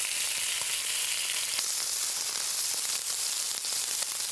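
Bacon strips frying on the hot plate of a fire-barrel grill: a steady sizzle with scattered small pops.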